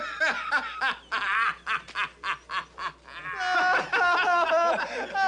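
A man laughing in short, quick pulses, about four a second; about three seconds in, a group of men breaks into louder laughter together.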